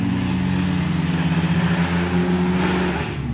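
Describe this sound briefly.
Off-road 4x4 engine running and revving, its pitch rising and falling.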